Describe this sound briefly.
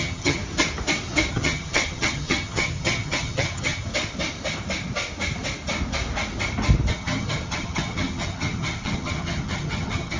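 Narrow-gauge steam locomotive chuffing as it pulls away, its exhaust beats quick and even over a steady hiss of steam.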